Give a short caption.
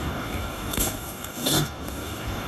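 Dewalt 20 oz camper's axe chopping into a stick of firewood on a stump.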